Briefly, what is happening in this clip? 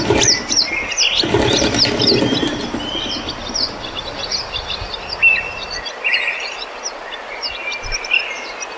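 A flock of barn swallows twittering.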